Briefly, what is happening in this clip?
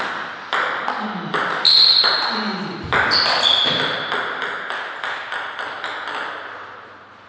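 Table tennis rallies: the celluloid ball clicking off rubber paddles and bouncing on the table, in irregular runs with pauses between points. Each hit leaves a short echo.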